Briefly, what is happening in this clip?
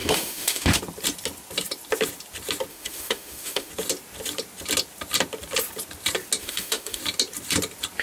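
Irregular light clicks and taps of hands and a tool on the metal burner assembly of a diesel night heater while it is handled and turned.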